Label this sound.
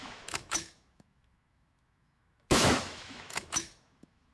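rifle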